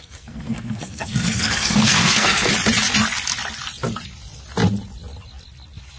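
Water poured from a cut-open plastic bottle trap into a plastic bucket, splashing; it builds up, is loudest midway and tails off. A single sharp knock follows about a second after the pour ends.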